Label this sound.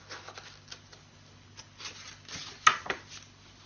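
book pages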